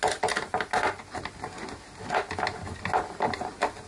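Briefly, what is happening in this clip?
Irregular light clicks and taps.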